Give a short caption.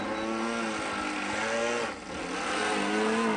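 Gasoline-engined radio-control aerobatic plane in flight. Its engine and propeller note rises and falls again and again with the throttle through the manoeuvres.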